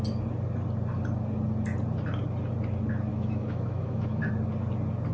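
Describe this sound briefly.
A person eating from a ceramic bowl with a fork: soft chewing and scattered faint clicks of the fork, over a steady low hum.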